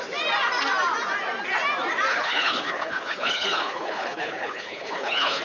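Many voices chattering at once, high-pitched children's voices among them.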